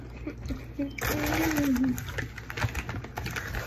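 A child's short murmured voice, rising out of a burst of rustling about a second in, over scattered small clicks.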